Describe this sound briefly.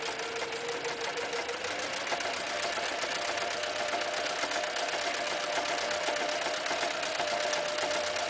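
Toyota 9060 electric sewing machine stitching decorative zigzag stitches through a leather strap, its motor running steadily and speeding up in steps.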